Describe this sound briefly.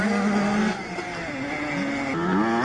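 Two-stroke motocross bikes racing past, their engines revving high and dropping back repeatedly as they shift gears.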